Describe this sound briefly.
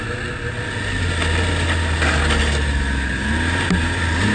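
Ski-Doo Renegade 1200 snowmobile's four-stroke three-cylinder engine, heard from the rider's seat.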